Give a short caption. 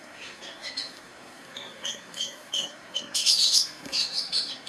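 Peach-faced lovebird biting and tearing paper into strips with its beak: many short, crisp crinkling tears in quick irregular runs, with brief high chirps mixed in.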